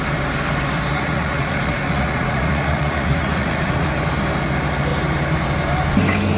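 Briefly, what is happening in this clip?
Heavy diesel engines of an excavator and a loaded dump truck running steadily at close range.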